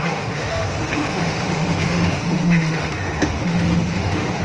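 Thick mutton gravy bubbling at a boil in a pan as it reduces and thickens. The sound is faint, with a few soft clicks.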